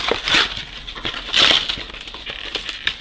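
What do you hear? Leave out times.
A 2016 Donruss Elite trading-card box being torn and crushed by hand to get the packs out, in a run of sharp cardboard rips and crunches with rustling between.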